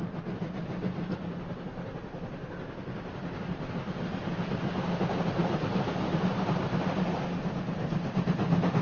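Steam locomotive 01 066, a class 01 express Pacific, approaching with its train: a rapid exhaust beat and rolling noise that grow steadily louder.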